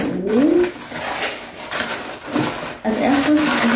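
Crumpled packing paper rustling and crinkling as it is handled and pulled out of a cardboard parcel. A short rising vocal sound comes near the start, and a voice near the end.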